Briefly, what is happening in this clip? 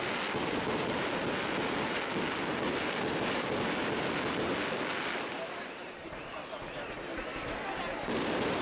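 Moschetteria fireworks barrage: a dense, rapid-fire string of bangs and crackles.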